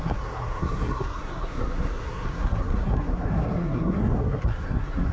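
Heavy wind buffeting the microphone of a camera riding on a moving electric bike: a steady, loud low rumble. A faint thin whine fades out in the first two seconds.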